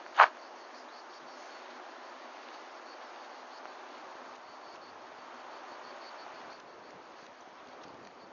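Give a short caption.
A steady, high-pitched drone of insects in the surrounding pine forest.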